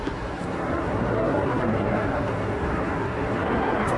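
Steady rumble of an airplane flying over, swelling slightly midway, with a couple of faint taps of a tennis ball bounced on the hard court before a serve.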